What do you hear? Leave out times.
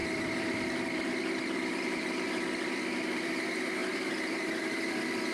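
Boat lift's engine running steadily, with a constant high whine over the engine note.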